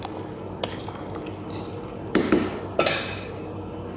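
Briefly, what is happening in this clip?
Lamb stew with tomato, herbs and freshly added hot water simmering in a pan, with soft bubbling and squishing and a few light knocks.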